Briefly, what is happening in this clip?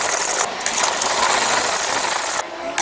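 Long gyuto blade ground by hand flat-side down on a wet, coarse #120 Sigma Power whetstone: a steady scraping hiss in long strokes, broken by four short pauses. The back is being ground away to bring the hard steel core back out to the edge.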